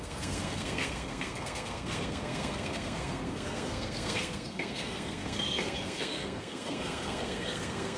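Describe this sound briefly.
Freight train cars rolling past close by: a steady rumble of steel wheels on rail, with many short clanks and clicks from wheels and couplers.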